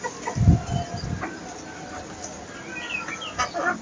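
Chickens clucking softly while they peck at a tray of wheat fodder, with a dull thump about a second in and a few light clicks near the end.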